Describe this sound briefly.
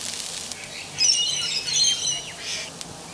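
Fried rice sizzling in a wok while a wooden spatula scrapes and tosses it, with a couple of light knocks.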